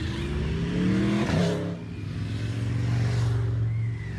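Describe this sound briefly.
Motorcycles riding past one after another, their engines speeding up as each pulls away.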